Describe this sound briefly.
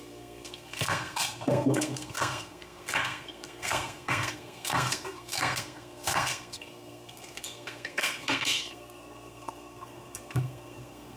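Kitchen knife chopping on a wooden cutting board.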